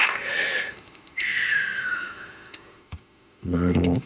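A few light computer mouse clicks, with two breathy hisses in between, the second falling in pitch.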